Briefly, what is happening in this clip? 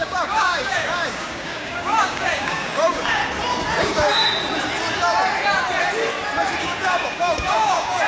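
Arena crowd noise: many spectators and coaches talking and shouting over one another in a large hall, with a few short high whistle blasts from referees scattered through.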